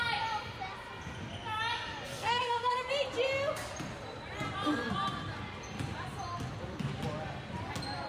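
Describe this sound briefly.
Basketball bouncing on a hardwood gym floor.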